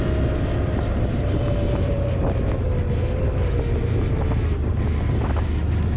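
Quad bike (ATV) engine running steadily at low speed, its note easing slowly lower, with wind on the microphone and a few light knocks.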